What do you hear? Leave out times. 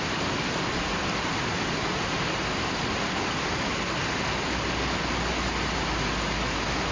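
Shallow river rushing over rocks: a steady, even rush of water.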